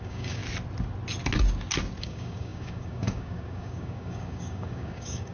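A red desk stapler handled on a wooden table: two sharp knocks about half a second apart, the first with a heavy thud, then a lighter click or two.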